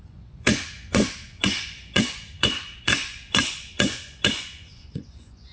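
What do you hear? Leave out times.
A hatchet chopping wood on a stump.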